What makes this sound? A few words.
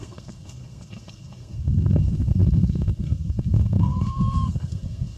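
monkey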